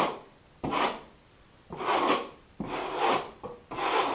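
Steel drywall knife scraped across a textured drywall patch in repeated strokes, about one a second, each starting sharply and fading.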